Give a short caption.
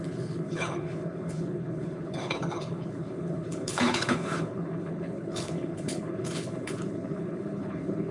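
Baking paper crinkling as it is peeled back from a loaf cake.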